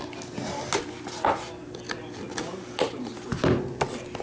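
A folding knife slitting the foil seal stickers on a cardboard trading-card box, then the box being handled and its lid lifted off: several sharp clicks and taps, the loudest about one and a half seconds in.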